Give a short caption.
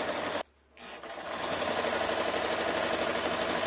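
Singer electric sewing machine running steadily as it stitches a seam along a folded strip of fabric.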